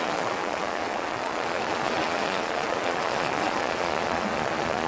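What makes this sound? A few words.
stream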